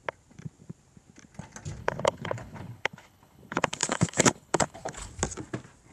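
A rapid, irregular string of knocks, clicks and scrapes, loudest in two clusters about one and a half seconds in and around three and a half to four and a half seconds in.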